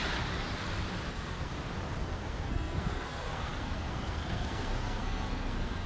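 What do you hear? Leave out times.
City street traffic.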